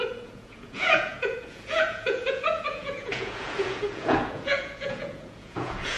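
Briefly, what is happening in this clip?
Two women laughing uncontrollably in repeated bursts.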